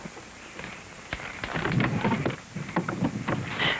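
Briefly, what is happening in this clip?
Knocks and clatters of hard objects being handled.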